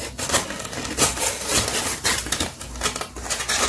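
Tulle fabric rustling and crinkling in irregular bursts as it is pulled and smoothed around a cardboard box, with small taps of hands on the cardboard.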